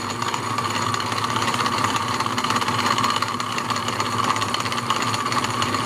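1920s Wade bench lathe running steadily under its belt drive, its tool bit taking a cut along a spinning piece of maple as the carriage feeds in.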